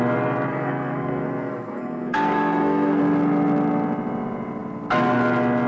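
Deep bell strokes, each ringing on with many overtones. A new stroke comes about every two and a half seconds, twice here, and the last rings away near the end.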